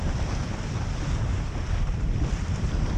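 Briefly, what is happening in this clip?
Wind buffeting the microphone with a heavy rumble, over water rushing and splashing along the hull of a Topper Topaz sailing dinghy under way.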